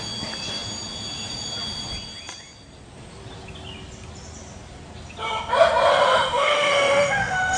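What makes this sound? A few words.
bird call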